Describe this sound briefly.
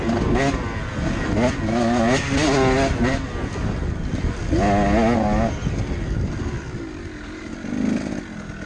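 Dirt bike engine revving up and dropping back over and over while being ridden, its pitch climbing in repeated sweeps.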